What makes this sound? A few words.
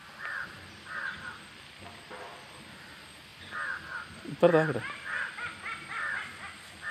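crow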